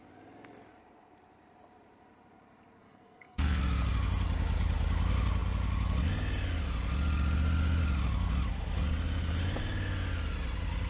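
Triumph Tiger 900's three-cylinder engine, faint and steady at first, then from about three seconds in loud and close, its revs rising and falling again and again as the bike is ridden slowly over a rough, rocky dirt track.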